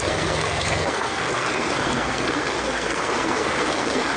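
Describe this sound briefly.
Steady rushing of river current flowing around a wading angler, an even hiss of moving water with no distinct events.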